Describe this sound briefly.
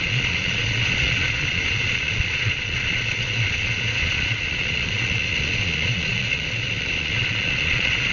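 BMW R1200GS motorcycle's boxer-twin engine running at a steady cruise, mixed with wind and road noise on a bike-mounted camera.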